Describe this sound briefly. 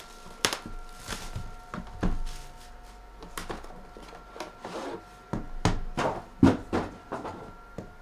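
Plastic wrap crinkling and rustling as it is pulled off an aluminium card case, with handling knocks of the case in its cardboard box.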